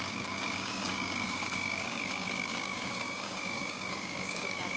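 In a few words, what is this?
blender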